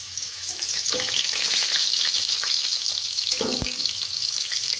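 Potato halves sizzling in hot oil in a karahi: a steady frying hiss. A metal spoon scrapes and clicks against the pan as the potatoes are scooped out, with one louder knock about three and a half seconds in.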